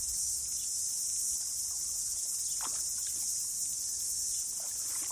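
A steady, high-pitched chorus of insects, with a few soft splashes from a dog wading and swimming in a shallow stream: one at the very start, one about two and a half seconds in and a couple near the end.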